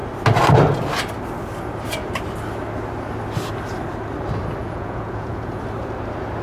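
Skylight flashing flipped over and set down on the roof's flat metal plate: one thump under a second in, then a few light taps as it is pressed into place, over a steady low hum.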